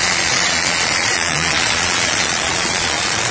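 Fast-flowing floodwater rushing down a street: a steady, even rush of water.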